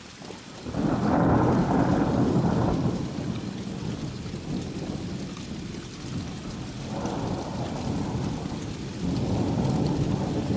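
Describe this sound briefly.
Thunderstorm.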